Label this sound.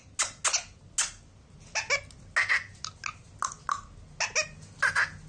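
parakeet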